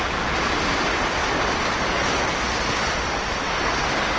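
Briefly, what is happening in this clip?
Rough surf and breaking waves with wind buffeting the microphone, and outboard engines of boats running through the chop underneath.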